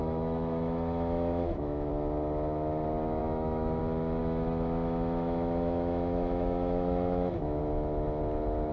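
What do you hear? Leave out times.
2022 Yamaha YZF-R125's single-cylinder 125 cc four-stroke engine running through a full Akrapovic exhaust system while riding.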